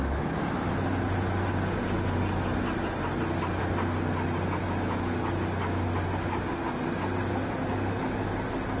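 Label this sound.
train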